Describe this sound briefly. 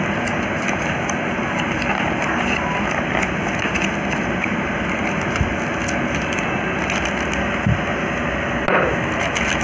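Clear plastic packaging bag and bubble wrap crinkling and rustling as they are handled.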